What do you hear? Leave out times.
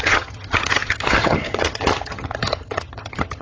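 Small plastic candy packet crinkling and crackling in the hands in irregular bursts as it is twisted and pulled at, resisting being torn open.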